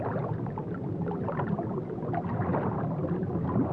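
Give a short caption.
Aquarium water bubbling and gurgling: a steady low rumble with many small bubble pops throughout.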